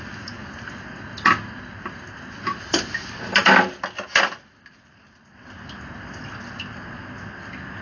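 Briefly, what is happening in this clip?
Irregular clinks, knocks and handling noises of tools and pipe fittings being worked by hand while a peripheral water pump is fitted, over a steady background hiss.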